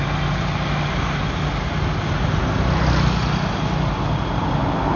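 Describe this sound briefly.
Road traffic passing: engine hum and tyre noise swelling and fading several times as vehicles go by.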